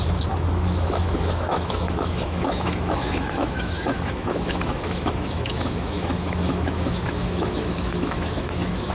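A person eating close to the microphone: irregular sharp clicks and wet smacks of chewing and mouth sounds, thickest in the first half, over a low steady hum.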